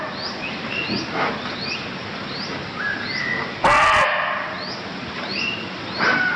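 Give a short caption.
Barking deer (muntjac) calling.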